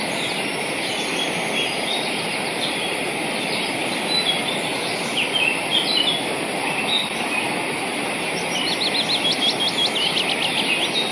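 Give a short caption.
Small songbirds chirping and trilling on and off over a steady rush of running water.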